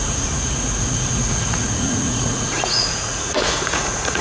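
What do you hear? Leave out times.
Steady high drone of rainforest insects.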